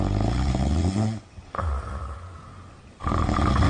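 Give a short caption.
Snoring.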